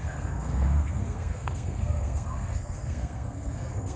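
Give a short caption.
Outdoor night ambience.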